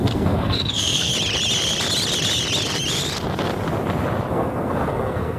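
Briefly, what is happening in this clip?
Strong storm wind from the remnants of Hurricane Ian buffeting the microphone, with breaking surf underneath.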